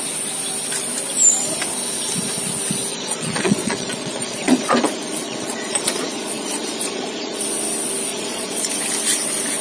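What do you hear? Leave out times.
Steady engine hum with several even tones.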